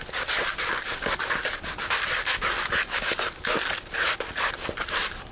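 Wooden spatula stirring a wet, sticky mix of seeds, grains and raisins in a plastic mixing bowl: a quick run of rasping, squelching scrapes, about two to three strokes a second, with occasional knocks of the spatula against the bowl. The stirring stops near the end.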